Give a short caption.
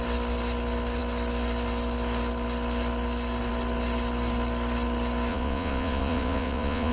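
Tefal semi-automatic espresso machine's pump running with a steady hum while pulling an espresso shot.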